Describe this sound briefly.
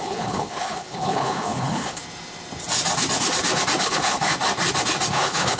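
Soft pastel stick scribbling on sand-grain pastel paper: a few light scrapes.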